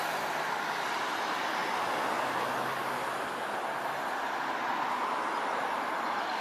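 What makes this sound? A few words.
traffic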